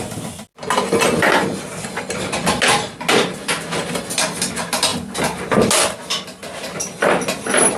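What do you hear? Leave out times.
Irregular metal clinks, taps and scrapes as hand tools and sewing-machine parts are handled and fitted on a workbench.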